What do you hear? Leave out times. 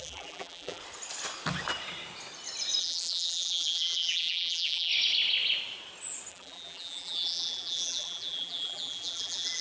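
Small songbirds singing, several high trilled and chattering phrases one after another, with a few faint clicks in between.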